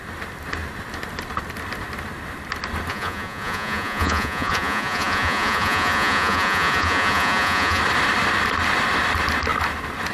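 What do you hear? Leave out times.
Mountain bike rolling fast down a loose gravel track: a steady rushing noise with tyres crunching on stones and sharp rattles and knocks from the bike over bumps.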